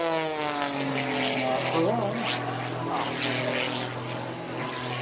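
Aerobatic airplane's propeller engine passing overhead, its pitch falling over the first two seconds as it pulls away into a steep climb, then a steady drone.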